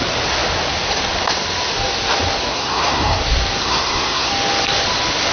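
Steady outdoor hiss, with a faint thin tone that comes and goes and a single sharp click about a second in.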